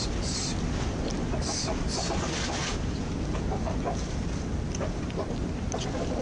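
A cat chewing and crunching on a chicken bone: a few short, sharp crunches in the first three seconds, then quieter scattered chewing clicks.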